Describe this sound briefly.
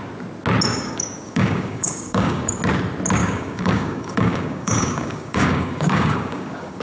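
Basketball bouncing on a hardwood gym floor, dribbled and later bouncing loose.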